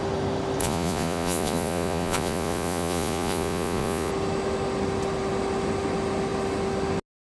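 A machine running with a steady hum and hiss, with a sharp click about half a second in and another about two seconds in; the sound cuts off abruptly near the end.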